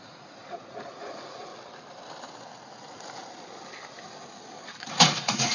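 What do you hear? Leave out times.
Skateboard wheels rolling on asphalt, a faint steady rumble.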